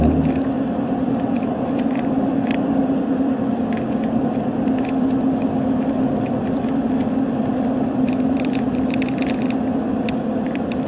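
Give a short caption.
Steady road and engine drone heard from inside a moving car.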